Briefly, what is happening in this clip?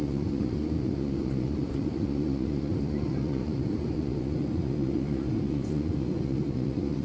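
Steady low rumble of engine and airflow noise inside the cabin of an Airbus A320neo on final approach, heard from a seat over the wing with the flaps extended.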